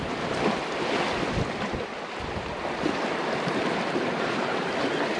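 Wind buffeting the microphone over the sea washing against the rocks below, a steady rushing noise with gusts.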